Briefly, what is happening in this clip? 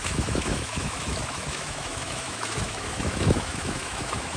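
Small mountain creek cascading over rocks: a steady rush of running water, with irregular low buffeting on the microphone.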